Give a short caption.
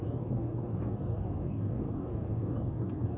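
Steady low rumble of a moving vehicle heard from inside, with a couple of faint clicks.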